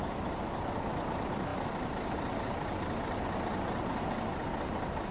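Steady rumble of motor traffic and engines, an even noise with no distinct events.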